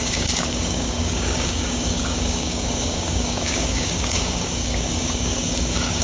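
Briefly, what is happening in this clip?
A pot of water at a rolling boil, bubbling steadily, while handfuls of drained soaked rice are dropped into it with soft pattering splashes and a few light clicks. A steady low hum runs underneath.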